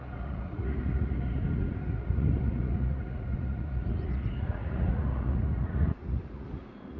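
Train moving in the station: a low rumble with a steady whine of several tones above it, which cuts off abruptly about six seconds in.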